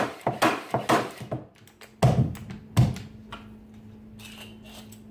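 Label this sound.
staple gun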